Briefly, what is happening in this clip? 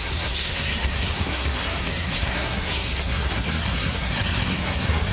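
Freight train cars, covered hoppers and boxcars, rolling past: a steady low rumble of wheels on rail, with scattered clacks.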